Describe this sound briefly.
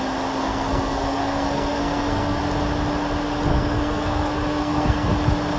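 BMW M2 Competition driving on a wet road.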